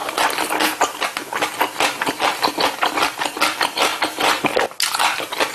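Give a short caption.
Close-miked eating sounds: dense, rapid wet chewing and mouth clicks from soft tofu stew and a leaf-wrapped bite of grilled saury.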